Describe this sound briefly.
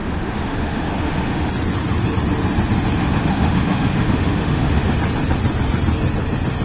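Union Pacific freight cars rolling past at steady speed: a continuous rumble and rattle of steel wheels on rail that swells and eases.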